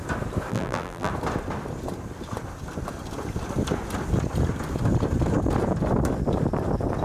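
Toboggan sled rumbling down its slide track, with scattered rattles and clacks and wind buffeting the microphone.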